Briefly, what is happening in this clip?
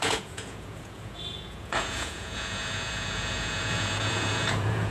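Speaker fed from a 5.1 decoder board's subwoofer output while the board and its wires are handled.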